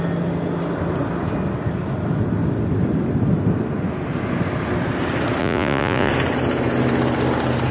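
Double-stack intermodal freight train rolling on the rails, a steady rumble with a low drone that shifts in pitch about four and a half seconds in.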